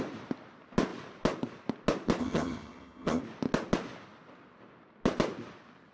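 Blackboxx El Coolio firework battery firing its last shots: about fifteen sharp bangs in quick twos and threes as the shells burst into stars, each trailing off in echo. The last pair comes about five and a half seconds in and the sound then dies away as the battery finishes.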